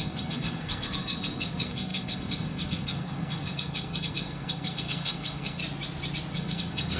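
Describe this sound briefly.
Fast, high-pitched pulsed chirping from small animals.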